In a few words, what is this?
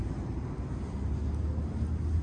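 engine rumble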